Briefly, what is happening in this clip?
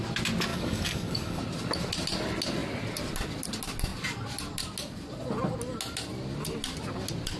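Hammer tapping a hand-held steel punch against a fitting on the front of a truck diesel engine block.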